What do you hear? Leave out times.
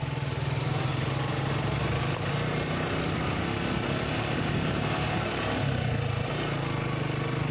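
Suzuki Gixxer motorcycle engine running while the bike is ridden over a rough dirt track, heard from on board. The engine note is steady, easing off and picking up again several times as the throttle is rolled off and reopened.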